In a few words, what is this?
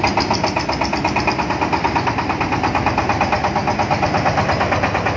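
diesel engine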